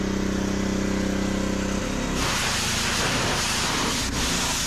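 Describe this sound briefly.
Petrol-engine pressure washer running steadily.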